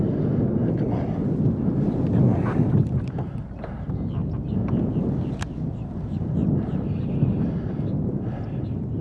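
Wind buffeting the microphone, a dense, uneven rumble, with a sharp click about five and a half seconds in.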